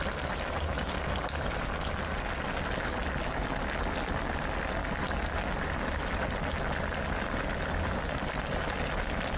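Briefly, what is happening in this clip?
Pot of budae-jjigae (Korean spicy sausage stew) boiling: a steady, dense crackle of popping bubbles.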